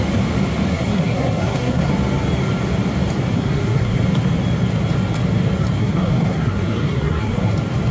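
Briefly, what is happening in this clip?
Steady hum and rush of air-conditioning in a parked airliner's cabin during boarding.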